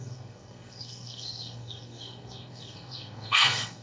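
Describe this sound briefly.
Asian glossy starling (cucak keling) calling.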